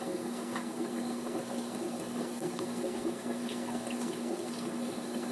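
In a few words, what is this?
aquarium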